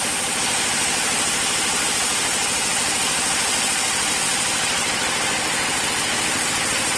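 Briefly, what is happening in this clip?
Bandsaw mill sawing lengthwise through a teak log: a steady, loud machine drone with the rushing noise of the band blade cutting the wood.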